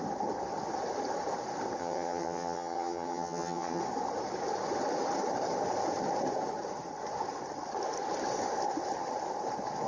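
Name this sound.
sea water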